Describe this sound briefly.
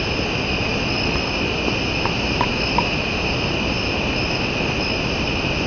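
Steady, high-pitched chorus of crickets trilling.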